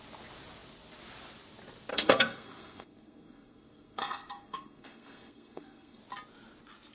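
Kitchen utensil clatter: a loud clatter about two seconds in, then a spoon scraping and clinking against a stainless steel container and pan as stir-fried potatoes are scooped across, several clinks ringing briefly.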